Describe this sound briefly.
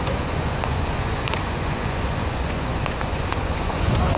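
Tropical storm wind and rain: a steady low rumble of wind with scattered sharp ticks of raindrops.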